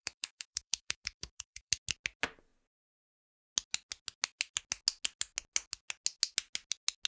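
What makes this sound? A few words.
clicking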